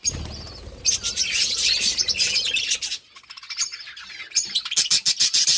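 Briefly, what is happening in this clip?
Budgerigars chirping and chattering in a dense, fast run of high chirps, with a few low thumps.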